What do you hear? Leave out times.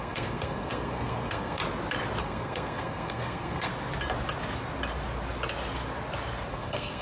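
Metal spatulas tapping, chopping and scraping on the chilled steel plate of a rolled-ice-cream griddle.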